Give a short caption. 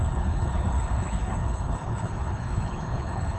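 Micro Ebbi RC plane's Suppo 2204 brushless motor and 7-inch propeller whining in flight as a thin high-pitched tone that shifts slightly in pitch as the plane passes, over a steady low wind rumble on the microphone.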